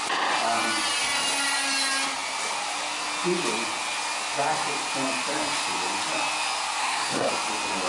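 Steady whir of an electric motor blowing air, with a short sharp knock about a third of a second in and faint voices at times.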